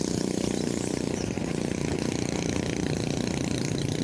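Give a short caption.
Motorcycle engine running steadily under way, with road noise.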